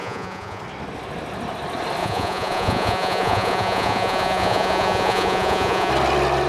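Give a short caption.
Vintage Brockway trucks' diesel engines running loud and close as the trucks drive past one after another.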